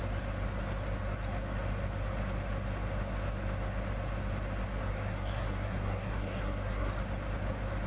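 Recovery truck's diesel engine running steadily, a low even hum with no changes in speed.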